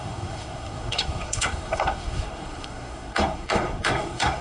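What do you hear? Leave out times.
Hand ratchet wrench clicking as it is swung back and forth on a brake caliper bracket bolt.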